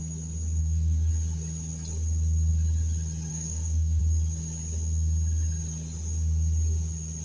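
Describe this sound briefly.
Cockpit noise of a Dash 8 Q200's twin Pratt & Whitney PW123 turboprops and propellers in flight.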